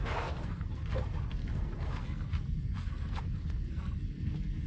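Water sloshing and splashing against the hull of a small wooden outrigger fishing boat, with a brief louder splash just after the start, over a steady low rumble.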